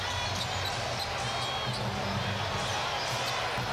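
Arena crowd noise during live basketball play, with the ball dribbling on the hardwood and a few short high sneaker squeaks.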